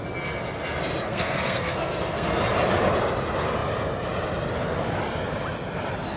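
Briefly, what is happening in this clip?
F-16 fighter jet flying past on landing approach with gear down.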